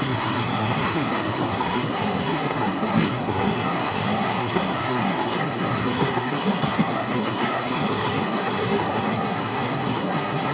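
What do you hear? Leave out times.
Freight train of tank wagons rolling past over a level crossing, wheels clattering over the rail joints.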